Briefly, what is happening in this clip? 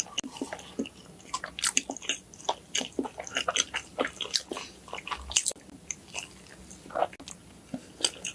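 Close-miked chewing and biting of soft layered crepe cake by two people, full of many small irregular mouth clicks.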